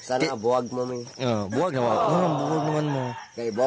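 A man's voice imitating a rooster crowing: several short rising-and-falling calls, then one long held note about halfway through.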